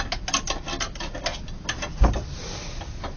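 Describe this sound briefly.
Small clicks and light clatter of sewing tools being picked through and handled on a table.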